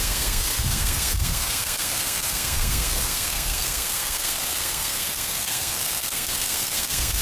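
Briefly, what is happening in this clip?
Heavy rain pouring down in a summer storm, a steady dense hiss.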